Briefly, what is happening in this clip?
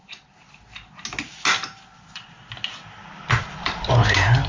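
Irregular metal clicks and taps of a hand wrench and socket working on the engine cover of a Suzuki DR200, undoing the 17 mm cap that gives access to the flywheel.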